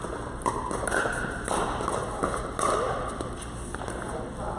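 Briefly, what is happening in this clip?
Pickleball paddles hitting a hard plastic pickleball back and forth in a fast rally, a string of sharp pops that echo briefly in a large indoor court hall.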